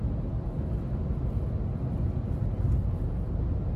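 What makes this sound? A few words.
vehicle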